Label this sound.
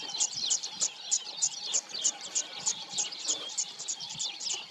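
bird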